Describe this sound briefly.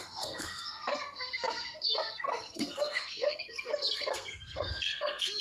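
Aseel hen and her month-and-a-half-old chicks: a run of short, separate clucks.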